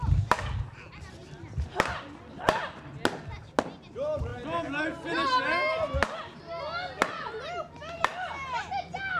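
Swords striking shields in gladiator combat: about eight sharp knocks at irregular intervals, most close together in the first half, with voices around them.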